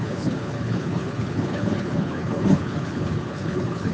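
Steady rumble of a moving train, heard from inside the carriage, with an occasional faint click.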